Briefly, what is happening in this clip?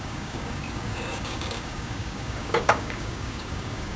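A lab clamp being fitted and tightened around a filter flask: a few sharp clicks and knocks of metal on glass.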